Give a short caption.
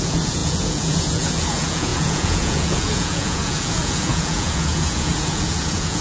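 Saddle-tank steam locomotive running along the line, heard from on board: a steady hiss and rumble.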